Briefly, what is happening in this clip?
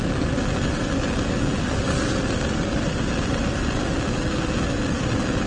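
Steady, even rushing background noise with a faint hum, unchanging throughout, as from a lit Bunsen burner and room ventilation at a lab bench; no distinct handling sounds stand out.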